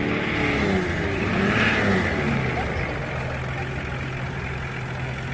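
Nissan 4x4's engine revving up and falling back twice in quick succession, then running at a steady, lower pace while off-roading in a clay pit.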